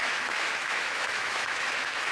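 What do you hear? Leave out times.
A large audience applauding.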